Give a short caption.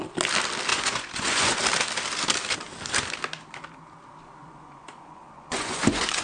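A cardboard box being opened by hand: a few sharp clicks and tears of tape and flaps.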